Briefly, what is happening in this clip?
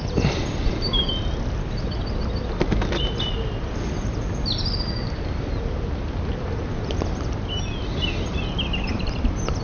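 Small songbirds chirping and trilling off and on, faint, over a steady low outdoor background noise, with a few faint knocks.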